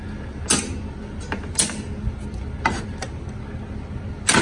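Relays of a 1948 Bally Carnival electromechanical pinball machine clicking as they are worked and reset by hand: four sharp metallic clicks about a second apart, the third weaker and the last a quick double near the end.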